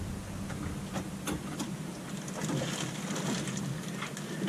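A few light clicks and handling noises from working the newly wired car radio and its controls while powering it up for a test, the sharpest click about one and a half seconds in, over a low steady hum.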